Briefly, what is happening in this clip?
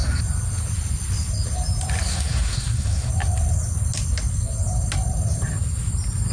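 Wind buffeting the microphone with a steady low rumble, over birds calling in the trees and a constant high insect drone.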